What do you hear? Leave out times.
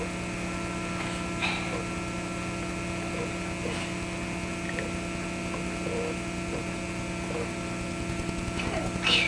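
Steady electrical mains hum on an old camcorder recording, with a few faint short taps and scratchy sounds scattered through it.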